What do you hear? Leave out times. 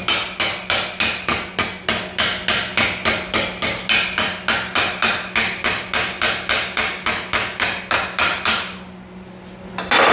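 Hand hammer striking a sheet-metal rocker-panel patch over a T-dolly clamped in a bench vise.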